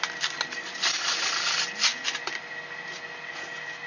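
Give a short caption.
Light clicking and rattling from kitchen handling.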